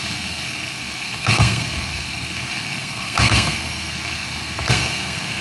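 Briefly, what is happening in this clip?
Computer mouse clicking.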